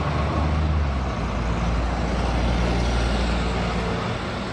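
Double-decker bus engine running on a street, a steady low hum under traffic noise, cutting off suddenly near the end.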